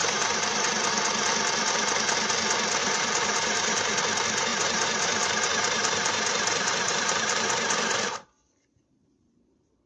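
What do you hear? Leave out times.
Small plastic sewing machine running and stitching fabric.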